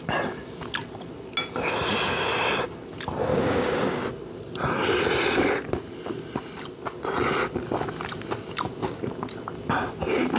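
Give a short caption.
Close-miked eating: a spoon clinking and scraping in a bowl, with wet chewing of rice mixed with spicy stir-fried webfoot octopus.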